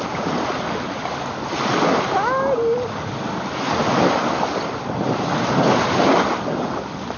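Small sea waves washing onto a sandy beach in repeated swells, with wind buffeting the microphone. About two and a half seconds in, a brief high call rises and then falls.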